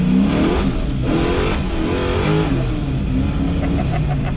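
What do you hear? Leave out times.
Carbureted Fox-body Mustang engine heard from inside the cabin at highway speed.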